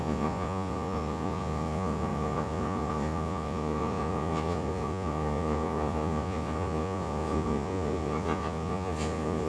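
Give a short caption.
Miniature train running steadily along its track, heard from on board.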